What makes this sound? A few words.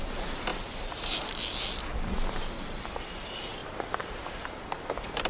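fly line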